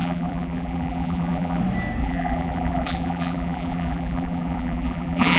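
Steady low machine rumble in a tyre workshop, with a few faint clicks and then a short, loud burst of hiss about five seconds in.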